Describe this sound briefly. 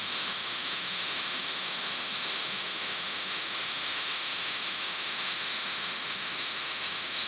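Robotic wire-feed (MIG) welding arc hissing steadily as the robot arm runs a weld on a steel frame.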